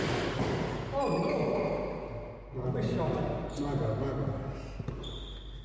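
A sharp badminton racket hit on the shuttlecock right at the start, then players' voices calling out in a large echoing sports hall, with a short high squeak of shoes on the court floor near the end.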